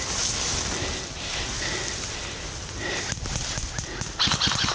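Dry grass and gear rustling as a player crouches and pushes through tall grass, with a run of knocks and a short breathy rush of noise about three to four seconds in.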